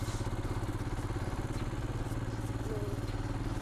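Motorcycle engine running steadily while riding, with a rapid, even firing pulse.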